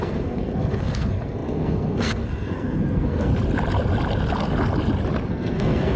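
Water splashing at the side of a jon boat as a striped bass is let go by hand, with a couple of sharper splashes, over steady wind noise on the microphone.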